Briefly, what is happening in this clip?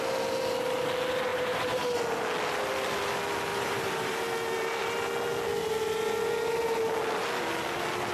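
Motors and 7-inch propellers of a GEPRC Elegant FPV quadcopter whining in flight, heard from a camera mounted on the drone, with a rushing haze of wind and propwash over the microphone.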